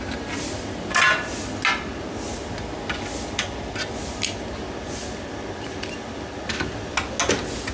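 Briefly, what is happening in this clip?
Irregular sharp clicks and taps of plastic and metal as the fan and grille of a laptop cooling pad are handled and worked at with a small screwdriver.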